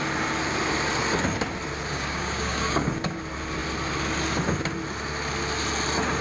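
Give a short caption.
Reed A40 concrete trailer pump running: its engine and hydraulics drone steadily.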